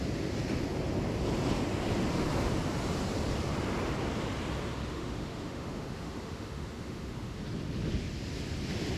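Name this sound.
ocean surf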